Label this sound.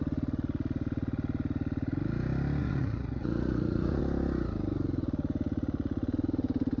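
motorcycle engine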